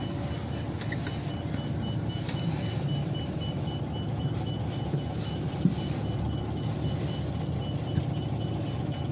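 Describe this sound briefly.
Inside a Scania OmniLink city bus.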